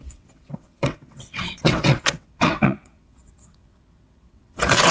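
Tarot cards being handled and shuffled in the hands: a run of soft card taps and rustles, then a pause and one louder rustle near the end.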